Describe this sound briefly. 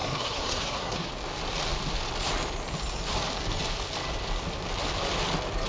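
Heavy rain pelting a car's windshield and roof, heard from inside the moving car, as a dense steady hiss with a low rumble underneath.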